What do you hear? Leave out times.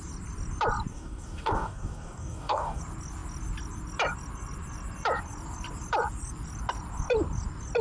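Insects chirring with a fast, steady high pulse, and over it a bird call of short, loud, down-slurred notes.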